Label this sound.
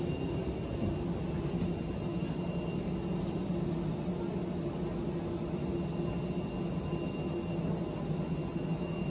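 airliner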